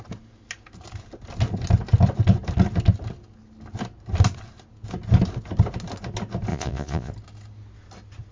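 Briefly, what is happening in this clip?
Metal clicking, knocking and rattling as a pressure washer's pump and gearbox are wiggled and worked off the engine's crankshaft, where they are stuck tight.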